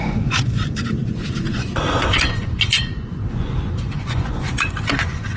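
Light metal clicks and a brief scrape of small bolts and hardware being handled while the bash plate comes off the bike's frame, a handful of separate ticks with two close pairs.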